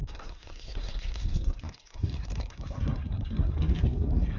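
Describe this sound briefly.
Daiwa TD Black MQ spinning reel cranked fast.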